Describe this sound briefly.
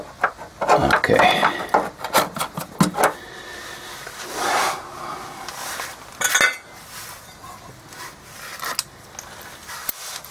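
Metal hardware clicking, scraping and rattling as a bolt is worked by hand through a hole in a pickup truck's frame and body mount.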